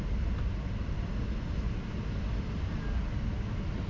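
Airliner cabin noise while taxiing: a steady low rumble of the jet engines and the wheels rolling on the taxiway, heard from inside the cabin.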